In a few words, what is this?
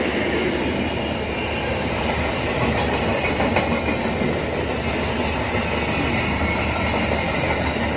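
freight train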